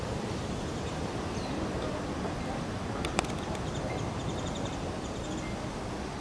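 Outdoor ambience: a steady low background rumble, with faint, high, rapidly repeated chirping trills from about four seconds in and again near the end, and one sharp click about three seconds in.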